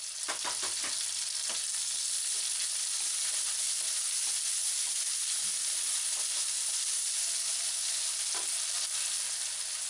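Chopped onion and tomato sizzling in hot oil in a nonstick wok, stirred with a wooden spatula that gives a few knocks and scrapes against the pan. The sizzling cuts off suddenly near the end.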